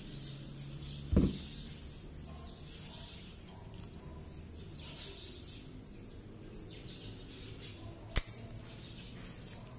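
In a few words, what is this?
pistol slide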